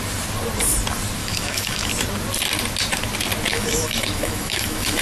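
Computer keyboard being typed on: a scattered run of faint key clicks, most of them in the second half.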